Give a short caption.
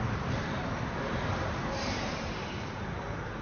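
Narrow-gauge steam train moving slowly through a station, its wagons rolling on the rails over a steady low hum.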